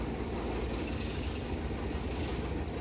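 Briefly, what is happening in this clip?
A steady low rumble that slowly grows louder.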